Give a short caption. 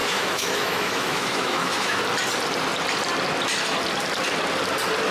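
Scallion pancakes frying in hot oil: a steady, crackling sizzle.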